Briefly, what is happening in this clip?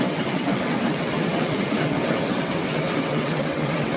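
Industrial tire shredder running: a loud, steady machine drone from its drive motor and cutting shafts, with a continuous dense rattle over a low hum.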